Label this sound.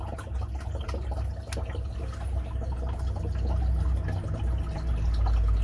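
water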